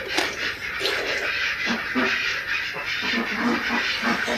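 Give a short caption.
A duck quacking over and over in the background, with close-up chewing and the small clicks of fingers mixing rice.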